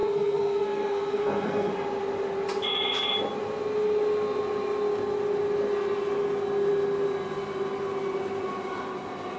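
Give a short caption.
NS electric train running, heard from inside the driver's cab: a steady motor whine that slowly falls in pitch over rail and running noise.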